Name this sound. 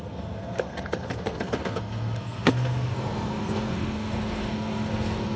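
hum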